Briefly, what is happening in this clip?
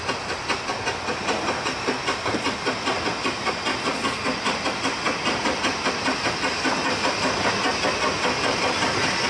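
Narrow-gauge steam locomotive Welsh Pony approaching under steam.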